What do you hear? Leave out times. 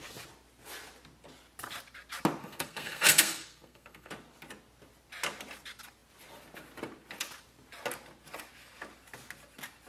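Paper being loaded into the front paper tray of a Pantum M6559NW laser printer: the plastic paper guides sliding and clicking, and a stack of paper rustling and scraping as it is pushed in. The sounds are irregular.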